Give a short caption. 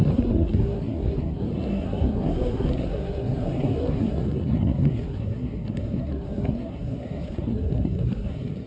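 Wind buffeting the microphone of a helmet-mounted camera on a mountain bike riding fast downhill, a loud gusty rumble, mixed with the knobby tyres rolling over dry dirt and a few light clicks from the bike.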